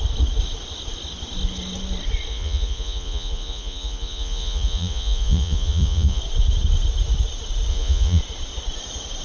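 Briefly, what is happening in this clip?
Insects chirring steadily in a high, pulsing drone, with low rumbles on the microphone and a few short bird chirps.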